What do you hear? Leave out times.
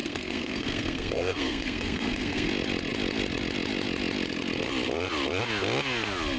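Large new Stihl two-stroke chainsaw with a long bar cutting through the butt of a big red oak log.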